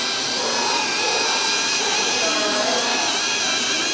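Dental polishing handpiece with a prophy cup running against a dog's teeth: a steady high whine over a hiss, as the teeth are polished after ultrasonic scaling.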